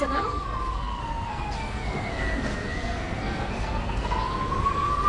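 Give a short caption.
Emergency-vehicle siren wailing.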